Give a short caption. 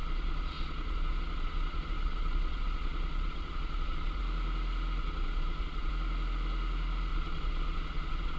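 Narrowboat's inboard engine running steadily at low cruising revs while under way: an even, unchanging low drone.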